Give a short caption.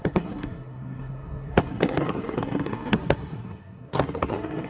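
Disneyland's nightly aerial fireworks show going off.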